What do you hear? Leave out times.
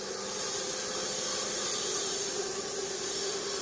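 Steady machine hum with a few held tones.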